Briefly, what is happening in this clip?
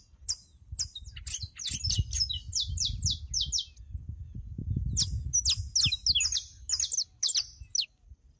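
Saffron finches singing.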